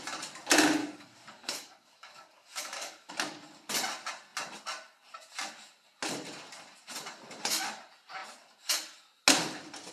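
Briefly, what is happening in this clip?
Basketballs repeatedly thudding against the backboard and rims of a two-hoop arcade basketball machine and dropping back onto its ramp. The impacts are irregular, coming in quick clusters with short gaps.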